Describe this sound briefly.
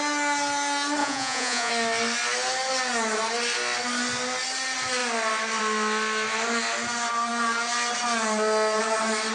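Corded handheld power tool cutting drywall along the top of a countertop, running continuously with a steady whine whose pitch wavers up and down as the blade is pushed into and eased off the board.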